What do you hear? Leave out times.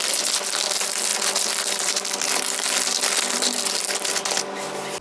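Zip-top plastic bag crinkling as it is shaken and kneaded, mixing strips of tuna in a soy-sauce marinade.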